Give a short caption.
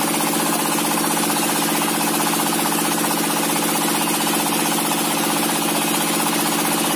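Single-cylinder 'dompeng' diesel engine running at a steady pace, driving a table-mounted circular saw as a heavy timber beam is fed to the blade: one even, unbroken mechanical drone.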